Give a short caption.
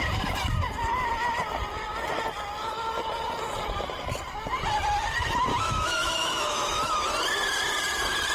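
RC rock crawler's electric motor and geared transmission whining, the pitch rising and falling as the throttle is worked over rocks.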